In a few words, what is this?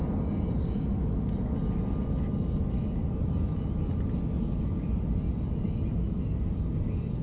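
wind and engine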